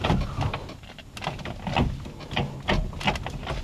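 Gear lever of a Toyota AE86's manual gearbox, fitted with a short shift kit, being rowed through the gears: a string of faint, short clicks and clunks as it moves through the gate and into each gear.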